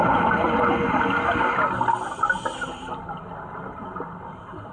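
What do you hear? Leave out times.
Scuba diver breathing on a regulator underwater.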